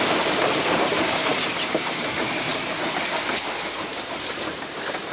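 Half-size replica of the K-1 Garratt, a 15-inch gauge steam locomotive, passing close by with a steady hiss of steam and scattered clicks of its wheels on the rails. It fades gradually as it moves away.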